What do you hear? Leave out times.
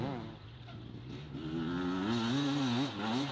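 Two-stroke enduro dirt bike engines revving hard, the pitch rising and falling rapidly with the throttle.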